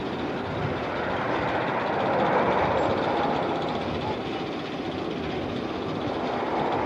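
Steady noise of the X2 steel roller coaster's train running on its track, swelling about two seconds in and again near the end.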